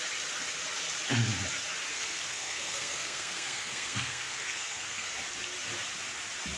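Steady, even hiss with a short low sound about a second in and a few faint low knocks later.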